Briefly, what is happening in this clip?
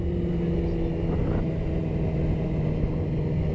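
Motorcycle engine running at a steady cruising speed, heard from the rider's seat, its note holding level over a rumble of wind and road noise.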